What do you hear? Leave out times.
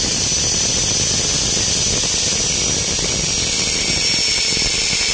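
Angle grinder with a cut-off disc cutting through the weld seams of a microwave oven transformer's laminated steel core.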